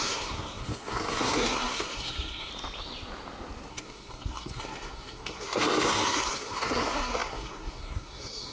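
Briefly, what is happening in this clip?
Spawning carp splashing and thrashing in shallow, weedy water, in several loud bursts of splashing.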